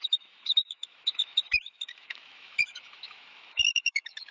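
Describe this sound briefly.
Bald eagles calling: repeated bursts of rapid, high chattering whistles over a steady hiss of rain, with scattered sharp taps.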